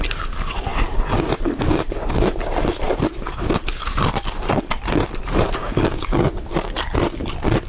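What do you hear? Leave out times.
Crushed ice being bitten and chewed close to a clip-on microphone: a dense, continuous run of crunches and crackles.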